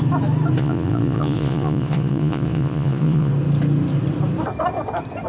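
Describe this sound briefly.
Chickens clucking, with short calls scattered through the flock.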